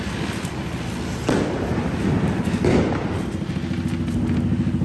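Ground fireworks hissing as they spray sparks across the ground, with two sharp cracks about a second and a half apart near the middle.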